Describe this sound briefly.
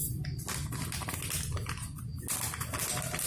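A plastic sachet of liquid detergent crinkling and being torn open by hand, in irregular clusters of crackles, over a steady low hum.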